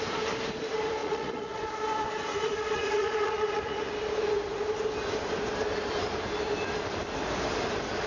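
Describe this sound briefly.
Enclosed autorack freight cars rolling past, a steady rumble with the clickety-clack of steel wheels over rail joints.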